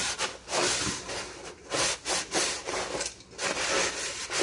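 Paper towel dampened with alcohol rubbing over a sanded resin surface in short, uneven wiping strokes, with the towel rustling.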